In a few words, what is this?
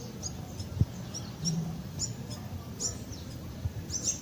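birds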